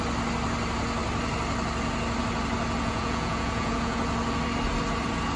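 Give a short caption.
2013 Hino 268's six-cylinder turbo diesel running at raised revs with the PTO engaged, driving the hoist that lifts the dump body, heard from inside the cab.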